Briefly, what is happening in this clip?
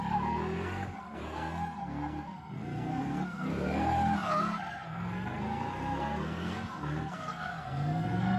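A car doing donuts, its tyres squealing continuously with a wavering pitch. Under the squeal the engine revs up and down again and again.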